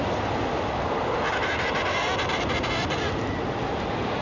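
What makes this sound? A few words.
ambient noise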